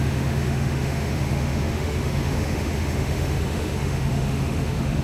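Two coupled Stadler-built TRA R200-class diesel-electric locomotives, R201 and R202, idling at a standstill: a steady, loud, low diesel drone.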